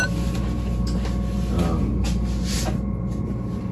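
A glass mixing bowl rings briefly after a spoon knocks it, the ring dying away within the first moment. Then a steady low hum with a few faint knocks.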